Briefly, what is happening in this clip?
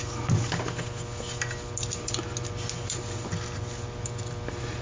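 Irregular small clicks and taps of a screwdriver and metal parts as the choke cover screws on a Carter YFA carburetor are driven and the carburetor is handled on the bench. A steady low hum runs underneath.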